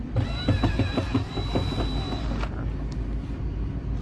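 Cordless drill running for about two seconds with a steady high whine and a run of sharp knocks, backing out the screws that hold a fridge door's fiberglass insert.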